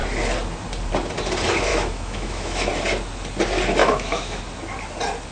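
Plastic drain-pump filter of a washer dryer being twisted and worked loose by hand, in several short, irregular scraping and creaking rubs.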